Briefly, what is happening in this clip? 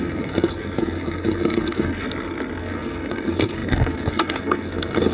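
Mountain bike rolling over a muddy forest trail, heard through an action camera's microphone: a steady rumble of tyres on dirt, with a few sharp knocks and rattles as it goes over bumps.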